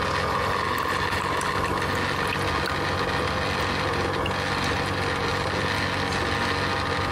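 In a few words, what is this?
coffee maker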